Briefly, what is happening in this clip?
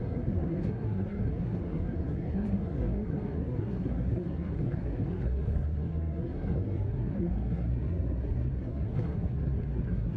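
Scania K280UB bus's 9.3-litre five-cylinder Scania DC9 diesel engine running under way, heard from inside the bus, with its pitch rising and falling as the bus accelerates and slows. A few short high beeps sound around a quarter and half way through.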